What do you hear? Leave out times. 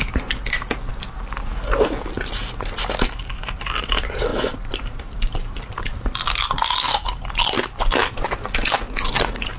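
Boiled crayfish shells being cracked and peeled by hand close to the microphone, with frequent sharp cracks and snaps, mixed with chewing as the meat is eaten.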